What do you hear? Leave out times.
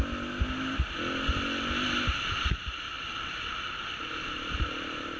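Beta 350 dirt bike's engine running under load, its revs rising and falling as it is ridden over rough dirt track.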